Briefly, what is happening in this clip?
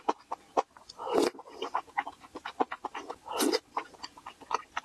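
Close-miked eating: wet mouth noises as strands of enoki mushroom are slurped and saucy rice cakes are chewed, a rapid run of smacks and clicks with a few longer, louder slurps.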